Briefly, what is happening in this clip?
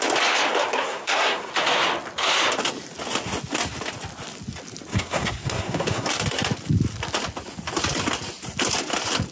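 Gear being handled in snow: rustling and crunching with scattered clicks and light metal clinks as stove-pipe sections and long metal tent poles are moved.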